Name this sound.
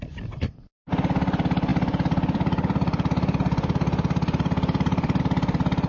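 engine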